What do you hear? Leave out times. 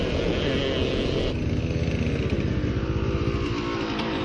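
Yamaha WR250F four-stroke single-cylinder trail bike engine, heard close from the rider's seat, revving up and down over and over as it is ridden along rough dirt tracks. The sound changes abruptly a few times.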